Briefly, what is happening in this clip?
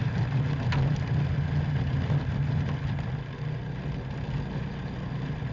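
Racing kart engine running hard at speed, its pitch shifting with the throttle through corners and straights.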